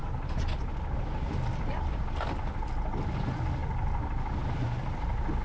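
Boat's outboard motor running steadily at trolling speed: a low rumble with a faint steady whine over it. A few short clicks or knocks sound over it, the clearest about half a second and two and a half seconds in.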